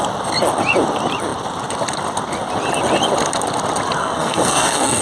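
Waterfowl calling at a feeding spot on a lake: repeated short high chirps and a few lower honking calls. A hissing rustle comes up near the end.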